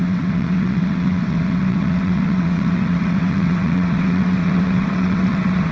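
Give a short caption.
John Deere 8245R tractor's diesel engine working steadily under load while pulling a chisel plow through corn stubble, growing gradually louder as the tractor comes closer.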